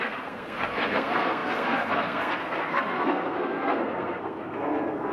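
Small airplane's engine flying past overhead: a steady, noisy drone with slight swells.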